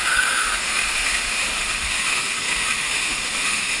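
Steady rush of water as water skis plane through a boat's wake at towing speed, mixed with wind buffeting the microphone.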